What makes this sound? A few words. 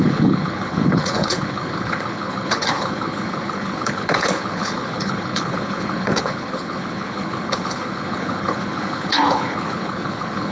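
garbage truck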